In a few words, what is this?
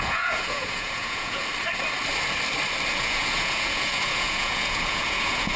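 stream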